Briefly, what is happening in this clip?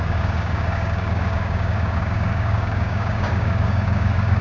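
Diesel freight locomotive approaching with a steady low engine rumble.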